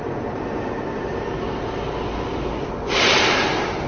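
A person's loud, breathy exhale, a sigh close to the microphone about three seconds in that fades over about a second: the sigh that follows emptying the lungs in a relaxation breathing exercise. Steady room noise runs underneath.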